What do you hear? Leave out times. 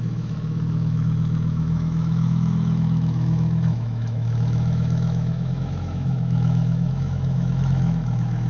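Lamborghini Huracán EVO's 5.2-litre V10 idling steadily just after starting.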